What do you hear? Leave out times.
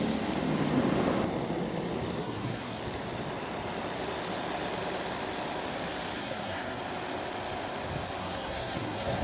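Rotary snow blower's engine running steadily and loudly.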